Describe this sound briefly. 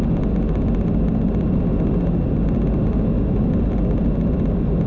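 Boeing 737-200's Pratt & Whitney JT8D turbofans at takeoff thrust, heard inside the cabin: a loud, steady, deep noise through the takeoff roll and into liftoff.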